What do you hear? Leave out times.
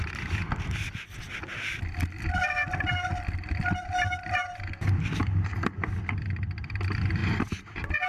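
Downhill mountain bike descending a rough trail: loud, continuous wind rush on the body-mounted camera's microphone mixed with tyre and trail noise.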